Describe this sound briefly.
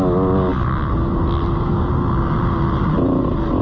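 125cc two-stroke motocross bike engine revving hard under throttle.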